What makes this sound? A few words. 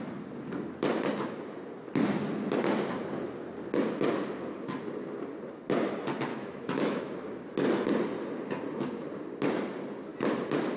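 fireworks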